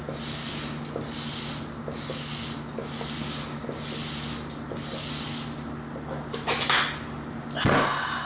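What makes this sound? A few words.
drinking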